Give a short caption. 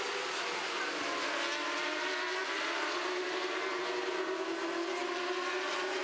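A pack of 600cc supersport racing motorcycles at full race pace, many engine notes overlapping, each rising in pitch through the gears and dropping back at every shift.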